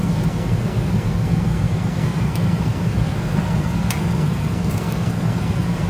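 Meat sizzling on a tabletop grill pan over a portable butane stove: a steady hiss over a low rumble, with a couple of light clicks from metal tongs.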